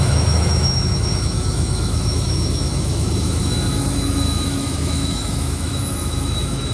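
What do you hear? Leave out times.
Union Pacific diesel freight locomotives working hard as they leave a tunnel: a steady low engine rumble.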